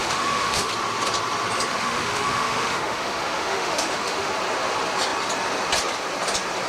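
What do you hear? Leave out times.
Desktop photocopier running: a steady mechanical whirr with scattered sharp clicks from its workings.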